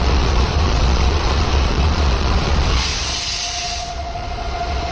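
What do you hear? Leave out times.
Heavy rain over the low, pulsing rumble of a WDP-4's EMD two-stroke diesel engine idling.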